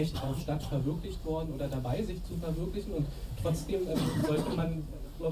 Dr. Andrej Holm. In welcher Stadt wollen wir leben? 17.11.2009. - Gängeviertel Diskussionsreihe. Teil 2
Mit der Besetzung des Gängeviertels entstand über Nacht eine selbstorganisierte „Traumstadt“ - mitten in Hamburg. Diese steht der Stadt des Ausschlusses und der Verdrängung, der Stadt des Höchstbieterverfahrens und der Stadt der Tiefgaragen, der Stadt des Marketings und der Stadt der Eventkultur entgegen. Das wirft die Frage auf, wie denn die Stadt eigentlich aussieht, in der wir alle leben wollen.
Darüber möchte die Initative „Komm in die Gänge“ eine lebhafte Diskussion in der Hamburger Stadtbevölkerung anregen, denn u.a. mit der Besetzung des Gängeviertels wurde die Frage zwar endlich auf die stadtpolitische Tagesordnung gesetzt, aber entsprechend unserer Forderung nach „Recht auf Stadt“ für alle, soll die Diskussion darüber vor allem von den StadtbewohnerInnen selber getragen werden.
Hamburg, Germany, 18 November 2009